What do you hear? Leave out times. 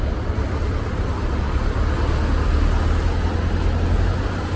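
Steady city road traffic noise with a strong deep rumble, heard from a moving bicycle.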